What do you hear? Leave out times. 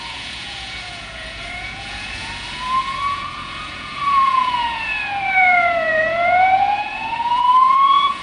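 Emergency vehicle siren wailing.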